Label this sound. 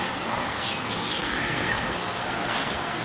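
bird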